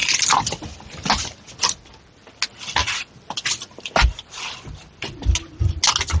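Footsteps crunching and scuffing over rubble and loose debris, an irregular run of sharp crunches and knocks with short pauses between them.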